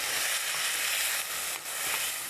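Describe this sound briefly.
Turmeric-coated coconut slices dropped into hot coconut oil in a stainless steel pressure cooker, sizzling hard at once and frying while stirred with a steel spoon.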